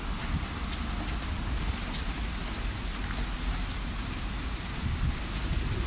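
Rain falling steadily during a thunderstorm: an even hiss with scattered ticks of drops hitting nearby surfaces.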